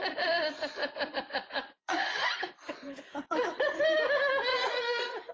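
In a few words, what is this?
laughter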